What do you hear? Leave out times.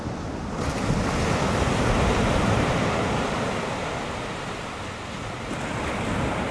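Ocean surf.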